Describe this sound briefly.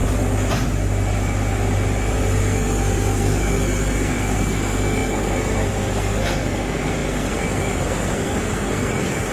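Wood pellet production line machinery running: a loud steady industrial drone of electric motors, fans and conveyors with several steady hum tones.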